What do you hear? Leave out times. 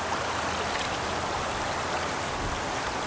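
Steady rush of moving river water, with a faint low steady drone underneath.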